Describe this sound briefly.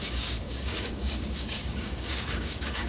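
Blue painter's tape being peeled off a foam seaplane float.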